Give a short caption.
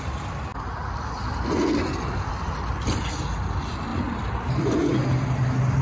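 Sur Ron electric dirt bike being ridden, its drivetrain noise mixed with heavy wind rumble on the microphone.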